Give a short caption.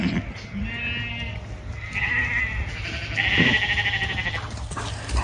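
Sheep and lambs bleating again and again, with a pony nickering as she gallops up to the pen.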